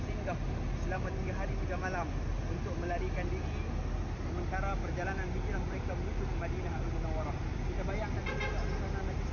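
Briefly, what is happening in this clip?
Steady low rumble of a running vehicle under indistinct chatter of several voices.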